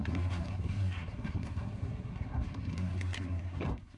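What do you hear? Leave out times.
Plastic shopping bag rustling and clothes shuffling as someone climbs into a car's driver seat over a steady low engine hum.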